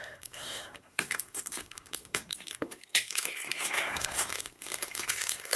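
Crinkling and rustling of plastic wrapping with many small clicks and taps as a plastic Captivz toy egg is handled and unpacked by hand, with one sharper click about five and a half seconds in.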